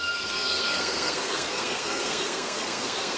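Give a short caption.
Small birds chirping faintly over a steady background hiss.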